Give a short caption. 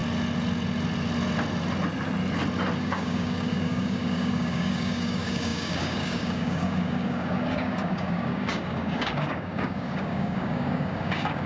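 John Deere 370C excavator's six-cylinder turbo diesel running steadily under load as the boom, stick and bucket move, with a steady whine above the engine.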